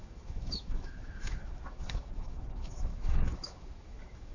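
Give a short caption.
Short scratchy strokes of an oil-paint brush dabbing on canvas.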